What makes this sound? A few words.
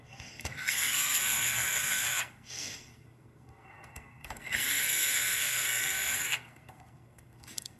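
power screwdriver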